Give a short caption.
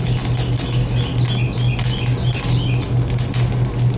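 Metal kitchen tongs clicking and tapping irregularly against a plastic bowl and a skillet while picking up and dropping chicken and pepper fajita filling.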